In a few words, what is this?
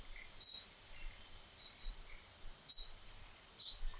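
bird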